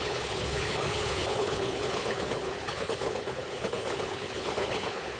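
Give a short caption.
JR Kyushu 813 series electric multiple unit passing close at speed.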